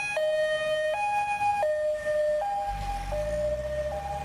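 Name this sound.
siren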